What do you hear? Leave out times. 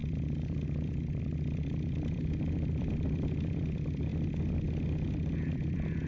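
Motorcycle engine running steadily at cruising speed, heard on board the moving bike as a constant low drone with road noise over it.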